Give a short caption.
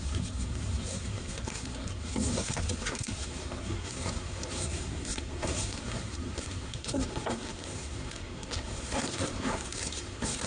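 Scattered small clicks and rattles of a metal pick prying up plastic release tabs and wiring connectors being worked loose from a GM multi-function turn signal switch, with a faint steady hum underneath.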